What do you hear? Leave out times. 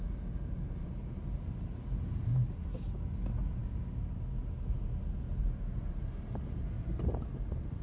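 Car cabin noise while driving: a steady low rumble of engine and tyres heard from inside the car.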